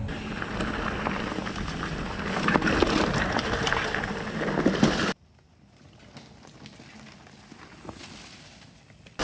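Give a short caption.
A mountain bike ridden along a dirt singletrack: a steady rush of wind on the microphone mixed with tyres rolling over dirt and brushing through plants.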